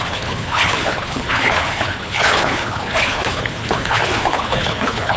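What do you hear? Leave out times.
Floodwater trickling and lapping, with irregular small splashes and drips.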